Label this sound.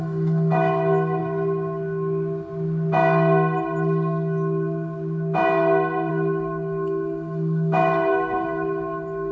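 church bell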